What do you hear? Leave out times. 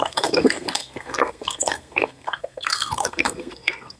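Close-miked chewing of a bitten-off piece of pink edible chocolate soap bar.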